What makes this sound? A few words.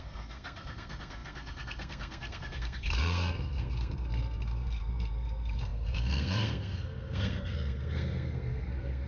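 car engine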